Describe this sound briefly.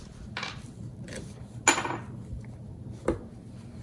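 Socket ratchet clicking in short bursts as the clutch-drum nut on a Homelite Super 2 chainsaw's crankshaft is loosened against an engine locked with rope in the cylinder.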